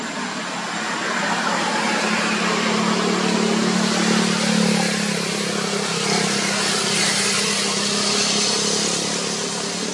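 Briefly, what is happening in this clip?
A motor vehicle's engine passing by.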